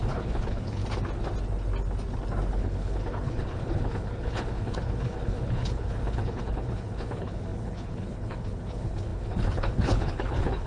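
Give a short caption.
Motorhome engine and road rumble heard from inside the cab while driving.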